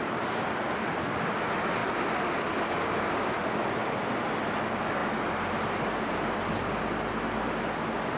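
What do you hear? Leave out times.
New York City subway trains at an elevated station: steady, loud train noise.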